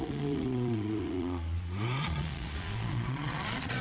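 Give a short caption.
Car engine revving again and again, its pitch rising and falling with each rev.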